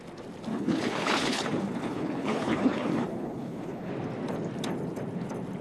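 Water splashing as a man bathes in a river: a loud splash about half a second in, then steady sloshing with a few small splashes.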